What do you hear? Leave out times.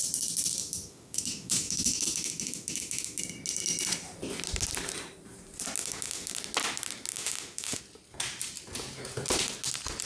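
Long fingernails tapping and scratching fast on Christmas decorations, among them a white candlestick, in quick runs of clicks broken by several brief pauses.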